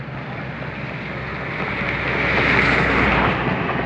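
Mitsubishi Pajero SUV driving past on a concrete highway: its tyre and engine noise swell to a peak about three seconds in, then fade as it moves away.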